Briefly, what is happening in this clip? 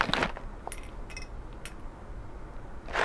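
Clicks and knocks of small objects being handled on a counter.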